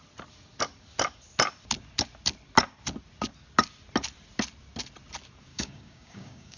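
Wooden pestle pounding garlic and chilies in a wooden mortar: a steady run of sharp knocks, about two to three a second, that stops about five seconds in, followed by faint handling noise.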